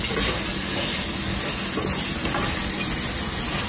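Onions sizzling in a square copper-coloured pan while a plastic slotted spatula stirs them, with a few short scrapes of the spatula against the pan.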